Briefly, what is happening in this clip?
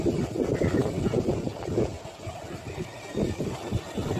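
Wind buffeting the microphone.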